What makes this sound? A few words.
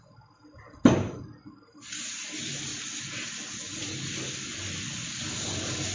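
water tap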